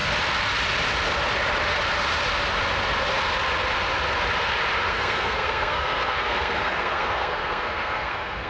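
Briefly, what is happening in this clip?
Boeing 747-8 freighter's four GEnx turbofan engines running at high power as the jet rolls down the runway.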